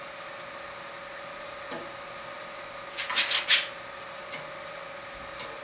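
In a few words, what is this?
bandsaw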